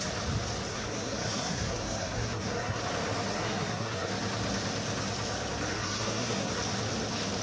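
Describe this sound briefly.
Portable drum concrete mixer's engine running steadily, loud and constant.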